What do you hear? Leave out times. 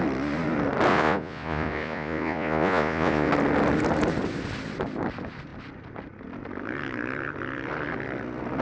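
Honda motocross bike engine revving up and down as it is ridden hard over a dirt track, heard from a helmet-mounted camera with wind buffeting the microphone.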